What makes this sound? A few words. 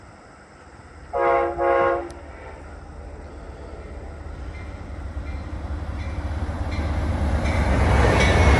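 passenger train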